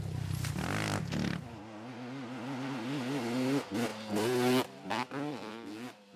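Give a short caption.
Sport quad ATV engine revving hard under throttle on a dirt trail, the revs climbing and dropping again and again with short breaks.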